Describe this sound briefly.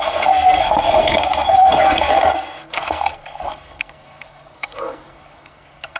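Mountain bike riding fast down a dry dirt trail: knobby tyre noise, wind and the rattle and clatter of the bike over rough ground.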